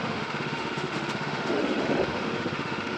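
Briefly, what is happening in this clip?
Rice transplanter's small engine running steadily at idle while seedling mats are loaded onto it, with a few light knocks.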